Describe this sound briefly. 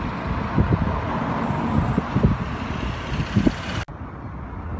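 Road traffic noise.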